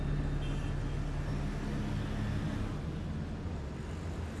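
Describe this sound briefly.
Street traffic: a steady rumble of vehicle engines, with a few short horn toots.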